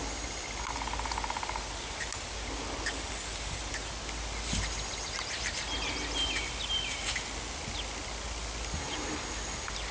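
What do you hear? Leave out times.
Outdoor ambience: wind rumbling on the microphone and small birds chirping in short repeated phrases of falling notes.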